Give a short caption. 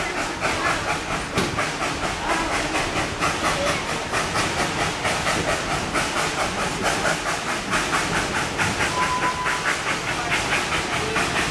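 Narrow-gauge steam train running steadily, heard from an open-sided passenger car.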